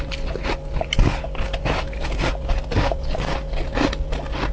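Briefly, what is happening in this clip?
Crushed ice being bitten and chewed close to the microphone: a continuous, irregular run of crisp crunches.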